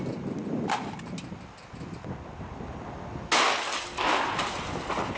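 A microwave oven being handled and set down on a wooden stump: several sharp clatters and knocks of its metal case and glass parts, then a much louder single sharp bang about three and a half seconds in, with a short ringing tail.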